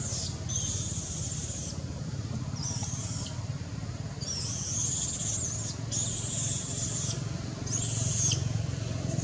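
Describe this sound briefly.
Infant macaque crying.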